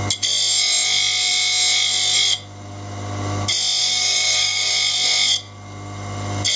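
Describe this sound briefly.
Electric saw-blade sharpening machine grinding a large circular saw blade's teeth one by one, with a steady motor hum throughout.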